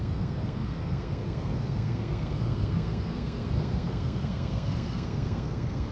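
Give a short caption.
Steady low rumble of city street traffic with a general outdoor hum, no single event standing out.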